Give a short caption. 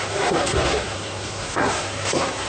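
A few soft knocks and bumps.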